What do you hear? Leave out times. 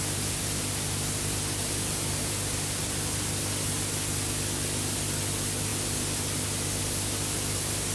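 Steady hiss with a low, unchanging hum beneath it and no other sound. This is the noise floor of an old film-to-video transfer with no soundtrack.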